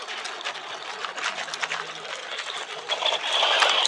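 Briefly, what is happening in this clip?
Electric motor of a Tygatec Supersonic RC monster truck running under load while towing a trailer of stones, its tyres crunching and ticking over gravel.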